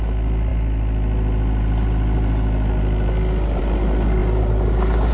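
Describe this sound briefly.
Case 1845C skid steer's four-cylinder diesel engine running steadily as the loader drives and works on gravel.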